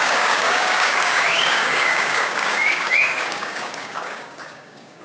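Auditorium audience applauding, the clapping fading away about four to five seconds in.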